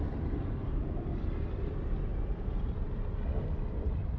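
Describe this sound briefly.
Road traffic on the bridge overhead, heard from underneath as a loud, steady rumble.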